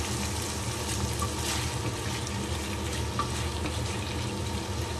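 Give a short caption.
Pork in red curry paste frying in a nonstick wok with a steady sizzle, stirred now and then with a wooden spatula.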